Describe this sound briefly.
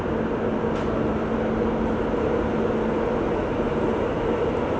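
Singapore Downtown Line MRT train heard from inside the car while running underground: a steady rolling rumble with a whine from the traction motors.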